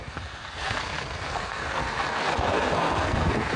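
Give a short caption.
Rush of wind over the microphone and the hiss and scrape of alpine skis carving on hard groomed snow during a fast downhill run. A few sharp knocks break in, and the rush eases briefly late on.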